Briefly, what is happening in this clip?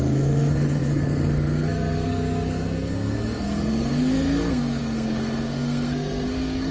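Turbocharged LS V8 of a Chevrolet Malibu wagon driving, heard from inside the car.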